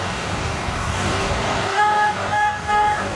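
A car engine runs with a low rumble. From about one and a half seconds in, a car horn sounds a string of short toots in quick succession.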